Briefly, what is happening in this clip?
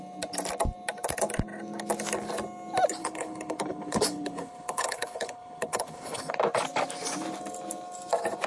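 Irregular metallic clicks, clinks and knocks from a wrench and a skid steer door's handle-and-latch assembly as the handle is bolted onto the glass door panel.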